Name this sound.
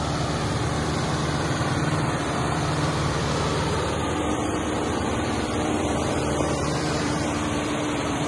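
tractor engine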